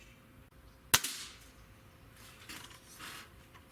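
A single shot from a Gamo Whisper Fusion Mach 1 .22 gas-piston breakbarrel air rifle about a second in: one sharp crack with a short ring-out.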